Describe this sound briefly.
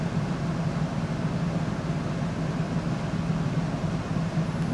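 Steady low hum with an even hiss: background room noise with no distinct event.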